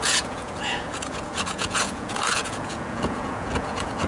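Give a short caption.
Putty knife scraping across a wooden deck step in repeated short strokes, taking off a high spot of partly hardened patch material before it dries all the way.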